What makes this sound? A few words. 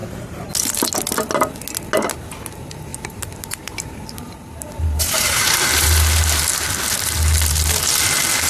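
frying pan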